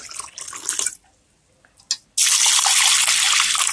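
Water poured from a plastic jug onto raw red rice and lentils in bowls to soak them. A faint trickle in the first second, then a short dead gap, then a steady splashing pour for the last second and a half.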